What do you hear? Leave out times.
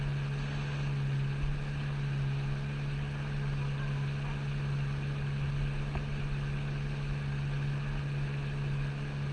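A steady, unchanging engine hum with a low drone that holds one pitch throughout.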